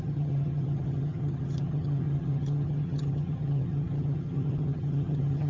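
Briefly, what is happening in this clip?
Automatic car wash heard from inside the car: a steady low hum with water spraying on the body.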